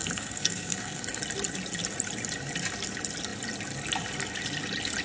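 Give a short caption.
Aquarium aerator bubbling steadily: a constant fizz and fine crackle of small bubbles breaking in the tank water.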